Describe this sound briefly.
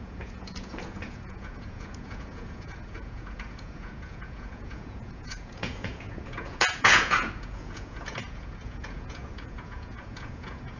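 Socket wrench clicking and small metal clinks while the carburetor is unbolted from a small single-cylinder engine.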